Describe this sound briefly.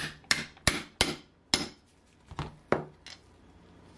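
Steel ball-peen hammer tapping a model engine's crankcase assembly in a bench vise to drive its crankshaft bearing home. One knock.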